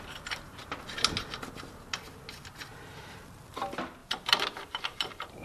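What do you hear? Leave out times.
Socket ratchet clicking in quick runs as bolts are run into a new transmission mount bracket.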